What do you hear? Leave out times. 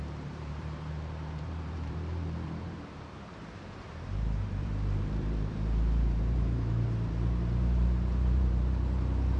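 A motor vehicle's engine running.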